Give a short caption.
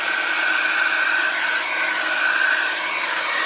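Handheld blow dryer running continuously, blowing acrylic pour paint across a canvas. A steady high whine over rushing air, dipping in pitch briefly now and then.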